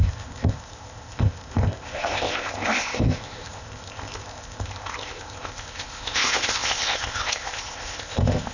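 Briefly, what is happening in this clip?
Water trickling and splashing around a kayak, with gentle swells of splashing from paddling, broken by six dull low thumps.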